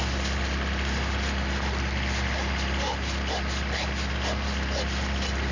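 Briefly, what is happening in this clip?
Steady low mechanical hum of a running engine, unchanging throughout, with a few sharp clicks and knocks of hands and tools handling the conductor.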